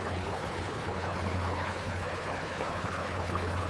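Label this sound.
floodwater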